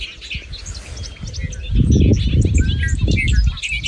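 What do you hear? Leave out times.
Many songbirds chirping and singing together over an open field.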